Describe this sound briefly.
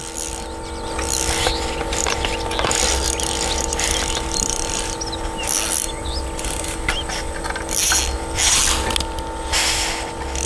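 Spinning fishing reel being wound in short spells as the rod is jigged, with clicks and mechanical whirring, over a steady hum.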